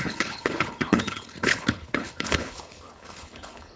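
Dog barking loudly in a quick string of barks over the first two and a half seconds, then easing off.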